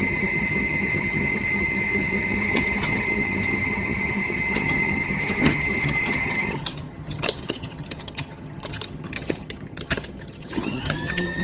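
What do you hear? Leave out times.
Small electric motor of a portable mini washing machine running steadily through a wash cycle.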